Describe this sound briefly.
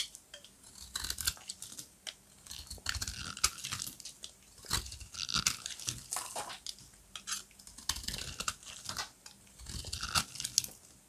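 Dry, hard soap being cut and crunched.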